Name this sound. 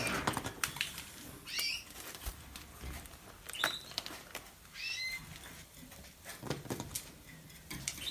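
canary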